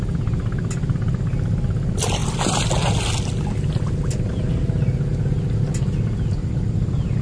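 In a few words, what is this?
fish splash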